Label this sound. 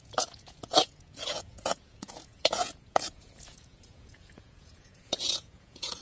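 scraping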